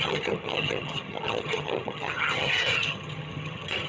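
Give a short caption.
A spatula scraping and stirring scrambled eggs across the bottom of a frying pan, in rapid irregular strokes with small knocks against the pan.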